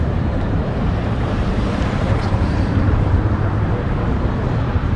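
Steady street traffic rumble with a low hum, with wind on the microphone.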